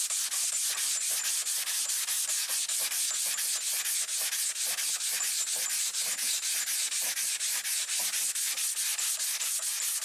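320-grit wet sandpaper wrapped on a hand sanding block, scrubbed in quick, even back-and-forth strokes, several a second, over a soapy-wet epoxy-primed car body panel. This is block sanding a guide coat to show the low spots.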